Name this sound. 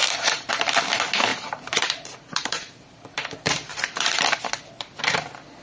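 plastic bag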